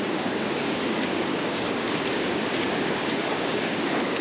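Steady rushing noise of shallow surf washing up and over the sand at the water's edge.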